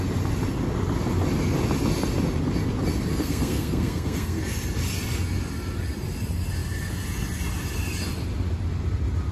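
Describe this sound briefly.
Loaded freight cars rolling past on steel rails in a steady, heavy rumble of wheels and trucks.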